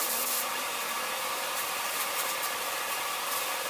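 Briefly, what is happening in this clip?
Steady motor drone with a few fixed hum tones.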